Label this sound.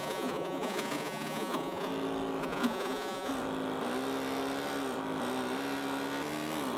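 power tool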